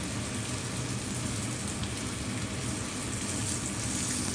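Floured oxtail pieces sizzling steadily in hot oil in a stainless steel pan as they brown.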